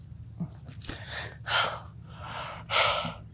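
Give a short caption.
A man gasping and breathing heavily.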